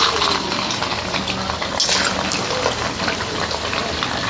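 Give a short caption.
Potato-poha fingers deep-frying in oil in an iron kadhai.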